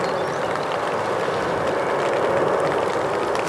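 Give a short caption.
Jet airliner climbing out after takeoff, its engines at takeoff power.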